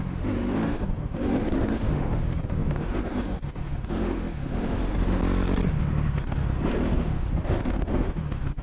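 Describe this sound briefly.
KTM 250 XC-F four-stroke single-cylinder dirt bike engine, revving up and down over and over as the bike is ridden on a trail, with scattered knocks and scrapes.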